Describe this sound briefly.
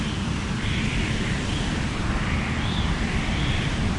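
Strong wind blowing steadily, a deep rumble under a high, wavering whistle that rises and falls in pitch.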